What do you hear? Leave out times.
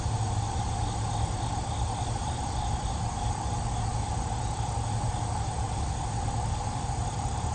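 Fedelcode Type Mach 7 twelve-port electromechanical siren sounding a steady alert tone during a full-alert test.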